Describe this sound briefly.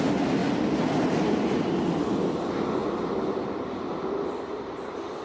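Milan Metro Line 1 train of original Socimi/Stanga cars pulling out and running past.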